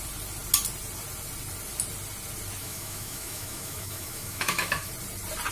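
A tomato-and-onion masala sizzling gently in a frying pan, with a sharp tap about half a second in and a short run of clicks and scrapes from a spatula in the pan about four and a half seconds in.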